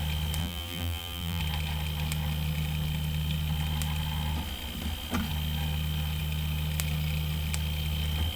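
Original Prusa i3 3D printer printing in nylon: its stepper motors hum in long steady passes that break off briefly about half a second in, around four and a half seconds in and near the end, under a steady high whine. Scattered small cracks are heard as moisture in the nylon boils off in the hot nozzle, a sign that the filament is still not dry.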